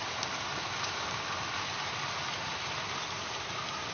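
00 gauge model freight train running past: a steady rush of wagon wheels rolling on the track, with a few faint clicks.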